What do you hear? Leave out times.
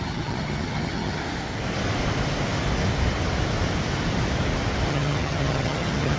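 Indus River rushing.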